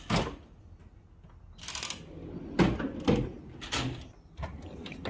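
Metal tool-chest drawers sliding and shutting, a series of separate clacks and short sliding rushes.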